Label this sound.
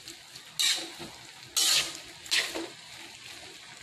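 stir-frying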